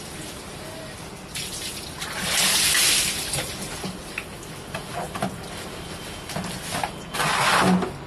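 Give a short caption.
Water poured out of a plastic bucket, splashing onto a wet floor in two gushes.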